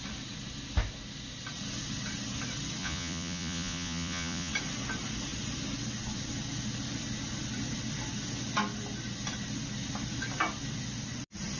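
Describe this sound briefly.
Food frying in hot oil: a steady sizzling hiss with a low hum under it and a few light clicks.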